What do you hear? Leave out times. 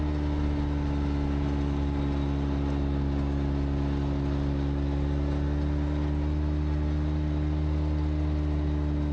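Side-by-side UTV engine running at a steady pitch while driving a dirt trail, heard from on board the machine, with road and tyre noise beneath it.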